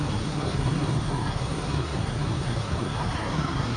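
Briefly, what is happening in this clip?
Steady low outdoor rumble, with faint short high beeps now and then.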